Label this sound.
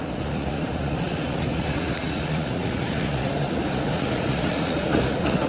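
tram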